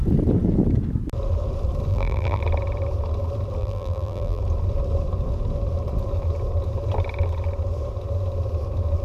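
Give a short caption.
A bicycle ride on a road: a steady low rumble of the tyres rolling and the ride moving, with a steady hum and scattered clicks and rattles.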